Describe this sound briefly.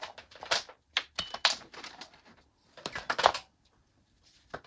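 Cable plugs being handled and pushed into the sockets of a desktop tower and a monitor.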